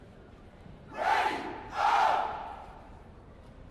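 Two loud group shouts, a little under a second apart, over quiet background noise.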